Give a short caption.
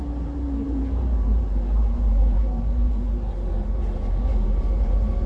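Train moving at a station.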